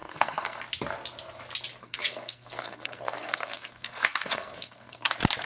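A cat playing with a round cardboard scratcher toy: a small ball rattling and rolling around the toy's track and paws scraping at it, a rapid, irregular run of clicks and scrapes, with a couple of dull thumps near the end.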